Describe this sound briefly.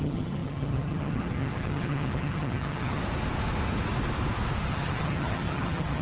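Steady rush of wind on the microphone over the tyre and road noise of a car driving at highway speed.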